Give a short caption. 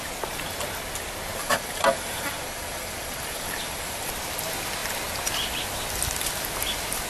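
Metal spoon clinking against a soup bowl several times, with short sharp taps.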